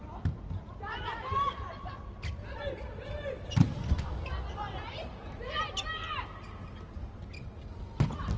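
Indoor volleyball rally: the ball is struck sharply several times by hands and arms, the loudest hit about three and a half seconds in. Voices sound in the arena between the hits.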